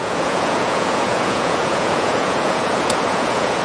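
Steady rushing of a rocky mountain stream, the Little River, running over boulders.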